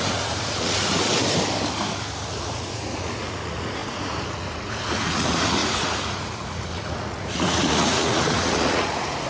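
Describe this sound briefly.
Low waves washing up onto a sandy beach.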